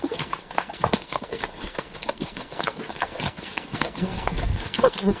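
Horses' hooves walking through puddles and mud on a flooded track, an irregular run of splashing steps.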